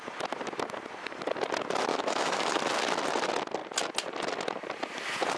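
A moving car's road and wind noise, heard from inside the cabin as it crosses a steel truss bridge: a steady rush full of dense, irregular crackling.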